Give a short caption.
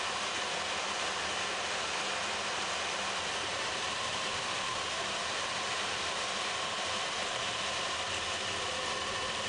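Steady rush of air streaming past the canopy of a Swift aerobatic glider in flight, heard inside the cockpit, with a faint hum of several steady tones in it.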